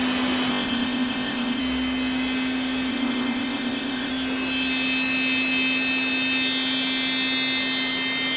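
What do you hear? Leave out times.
MAST Gizmo hair straightener vibrating as it is drawn slowly down a lock of hair: a faint, steady electric hum.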